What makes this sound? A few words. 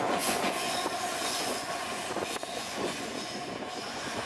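train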